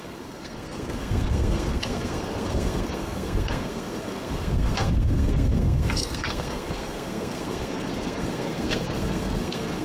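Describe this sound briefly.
Wind buffeting the microphone in several low rumbling gusts over a steady rush of outdoor wind noise. A small kindling fire that has just been lit gives a few scattered sharp crackles.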